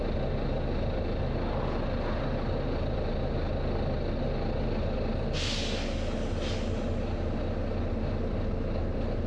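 Volvo B9TL bus's six-cylinder diesel engine running steadily, heard from inside the passenger saloon. About halfway through, a sharp hiss of compressed air from the bus's air system lasts about half a second, with a fainter short hiss a second later.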